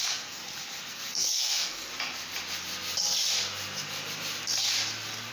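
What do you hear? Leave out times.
Semolina mixed with olive oil being rubbed between the palms in a metal pan.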